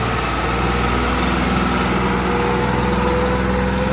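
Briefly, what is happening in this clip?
Massey Ferguson 260 tractor's three-cylinder diesel engine running hard under heavy load, hauling a brick-laden trolley through mud with its front wheels lifting. The engine note holds steady, drifting slightly in pitch.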